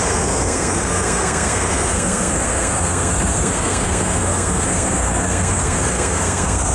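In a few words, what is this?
harbour ambience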